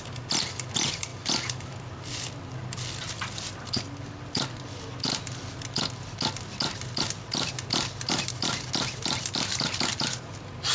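Pull-starter of an HPI RS4 Evo 3+ nitro RC car yanked over and over in short, sharp pulls that quicken to two or three a second near the end. The glow engine never fires: a nitro car that will not start on its factory tuning.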